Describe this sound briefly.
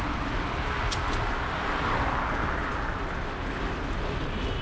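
Steady low rumble and noise of a bicycle ride picked up by a bike-mounted camera.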